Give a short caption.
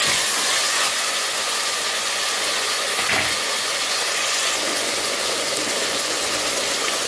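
Mutton pieces sizzling in hot oil in a pressure cooker, with a spatula scraping and stirring them in spells.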